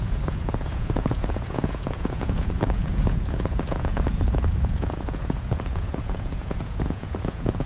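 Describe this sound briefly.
Heavy monsoon rain falling steadily.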